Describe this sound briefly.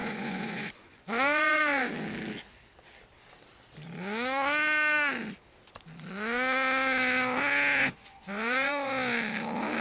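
Two domestic cats fighting, yowling in a caterwaul.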